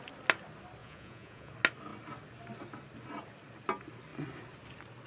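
Spaghetti being stirred through a creamy sauce in a metal pan, with soft wet stirring noise and four sharp knocks of the utensil against the pan, spaced about a second and a half apart.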